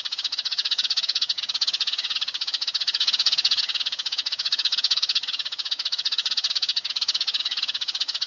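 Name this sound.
sparrow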